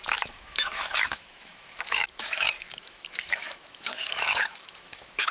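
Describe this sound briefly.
Raw pork spare ribs being stirred and tossed with a spatula in a pan of thick, wet sauce: wet squelching and scraping strokes in an irregular run.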